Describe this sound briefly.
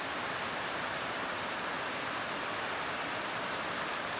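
South Fork Snoqualmie River in flood, a steady, even rush of whitewater over boulders; the river is swollen by heavy rain washing away new snow.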